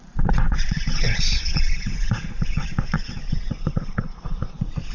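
Spinning reel being cranked fast to bring in a hooked fish: a loud run of rapid clicks and rattles with a hiss over them, starting suddenly about half a second in.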